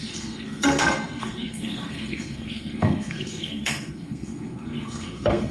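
About five sharp clinks and knocks of kitchenware: a spoon against the ghee jar and the frying pan as ghee is spooned in, and the jar being set down on the counter. The loudest comes just after half a second in.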